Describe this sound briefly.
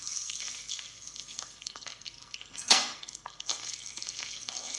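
Small pieces of edible gum (gond) sizzling in hot ghee in an aluminium kadhai as they fry and puff up.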